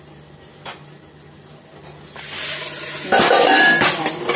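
Kitchen dishes and utensils clattering and clinking as they are handled, in a loud burst of knocks with a brief ring near the end, after a soft hiss.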